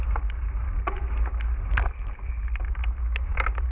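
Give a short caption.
Mountain bike ridden over rough ground: a steady, muffled low rumble with frequent sharp clicks and rattles.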